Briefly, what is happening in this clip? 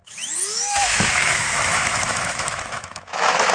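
Lego Technic flywheel-driven tracked vehicle climbing a slope of loose granules: its plastic tracks, gears and flywheel make a steady clattering rattle. The rattle comes in three takes separated by short breaks.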